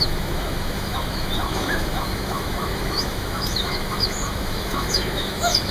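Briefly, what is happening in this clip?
Golden pheasant chicks peeping faintly.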